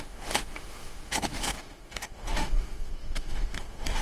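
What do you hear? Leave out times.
Irregular clinks, knocks and scrapes of hard objects being handled, a string of sharp taps at uneven intervals.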